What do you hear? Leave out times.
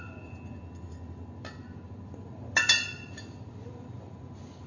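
Aluminium light-fitting parts (finned heat sinks and metal reflector cones) clinking and knocking against each other and the workbench as they are handled and set down. There are about a dozen sharp knocks spread out, a few with a brief metallic ring.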